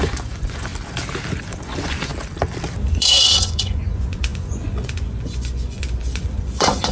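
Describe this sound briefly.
Soft squishing and clicking of raw pork being kneaded with seasoning by a rubber-gloved hand in a plastic bowl.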